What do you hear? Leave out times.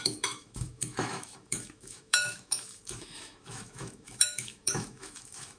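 A metal fork clinking and scraping against a glass bowl in quick, irregular strokes as it mashes and mixes raw seasoned sausage meat.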